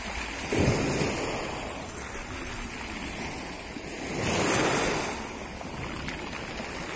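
Small sea waves washing in around people standing in the shallows: a steady rush of water that swells up three times, about half a second in, around the middle and near the end.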